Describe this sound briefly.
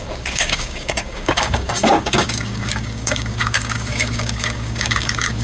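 Steel gears, a bearing and a cover plate from a geared-head drill press gearbox handled during disassembly: irregular clinks, clanks and knocks of metal parts against each other and the gearbox housing, a few louder knocks among them.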